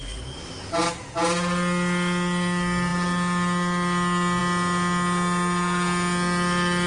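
A vehicle horn sounds a short blast about half a second in, then is held down in one long, steady, unbroken blast.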